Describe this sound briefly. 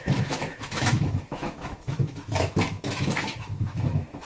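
A small dog whimpering and panting in repeated short bouts.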